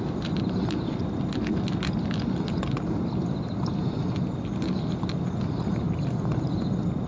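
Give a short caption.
Two cats eating from plastic dishes: irregular small crunching clicks of chewing, over steady low background noise.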